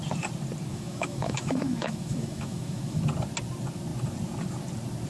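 In-cabin sound of a 4x4 driving slowly on a rough gravel track: a steady low engine and road hum with scattered clicks and knocks from stones and the bodywork. The sharpest knock comes about one and a half seconds in.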